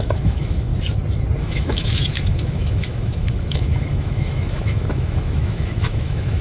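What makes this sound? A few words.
rustling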